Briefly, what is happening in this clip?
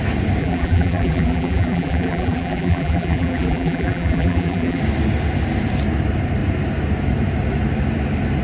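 Steady low machinery drone with a constant hum, unbroken throughout.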